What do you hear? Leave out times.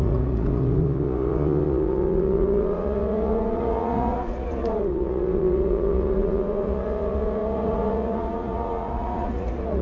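The 2.4-litre boxer four of a 2022 Toyota GR86, heard inside the cabin, accelerating hard through the gears.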